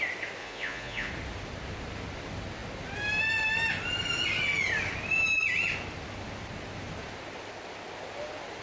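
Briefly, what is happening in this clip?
Bird calls: a few short chirps.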